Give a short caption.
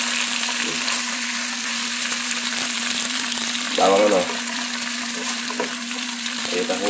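Pieces of meat in a thick spiced sauce sizzling steadily in a hot non-stick frying pan, stirred with a metal spoon, with a few brief louder bursts of sizzle and scraping.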